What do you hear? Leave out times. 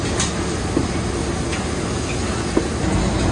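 Restaurant kitchen background: a steady low rumble with a few light clicks.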